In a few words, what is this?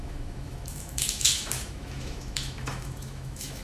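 garlic peeling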